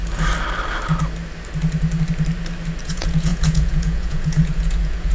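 Typing on a computer keyboard: faint, irregular key clicks while code is being edited.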